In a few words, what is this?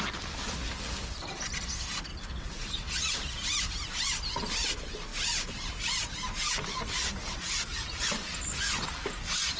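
fishing pole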